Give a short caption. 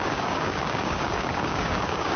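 Steady rain drumming on an umbrella held overhead, a dense even patter.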